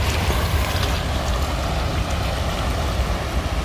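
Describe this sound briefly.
Shallow sea surf washing over sand and black basalt rocks, a steady hiss of water that swells and eases, over a constant low rumble.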